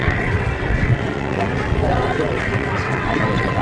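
Indistinct chatter of several people's voices, overlapping and steady.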